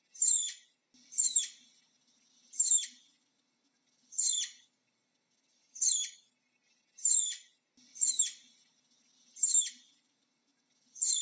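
Flying squirrel calling: a series of high, thin chirps, each falling in pitch, about nine of them spaced a second or so apart.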